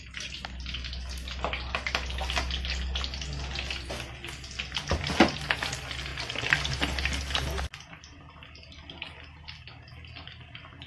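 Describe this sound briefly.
Batter-coated cauliflower pakoras deep-frying in hot oil in a kadhai: a dense crackling sizzle.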